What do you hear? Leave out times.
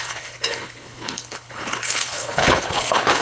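Metal spoon clinking and scraping against a glass bowl as dry cereal is stirred and scooped, with the cereal rattling in the bowl in irregular bursts.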